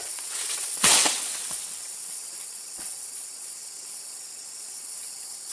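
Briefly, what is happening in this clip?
An egrek, a sickle on a long pole, hacking and scraping at an oil palm to cut a ripe fruit bunch loose.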